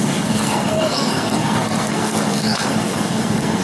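Birds calling: a short rising chirp repeats roughly every second and a half, with a quick run of high notes about half a second in. A single sharp click about two and a half seconds in is the loudest sound.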